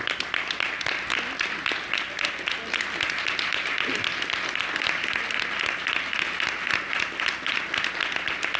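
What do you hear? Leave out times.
A small group applauding.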